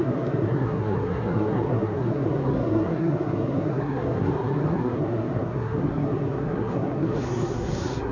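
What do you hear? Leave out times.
Steady road and engine noise from inside a moving car's cabin.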